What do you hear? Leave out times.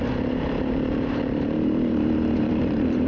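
Four-stroke single-cylinder dirt bike engine running under way, its note rising and easing as the throttle opens and closes, with wind buffeting the microphone.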